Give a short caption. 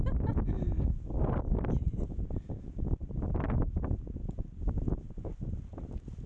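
Wind buffeting the microphone in a heavy, continuous low rumble.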